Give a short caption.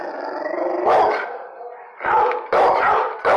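Dog barking over and over at the bars.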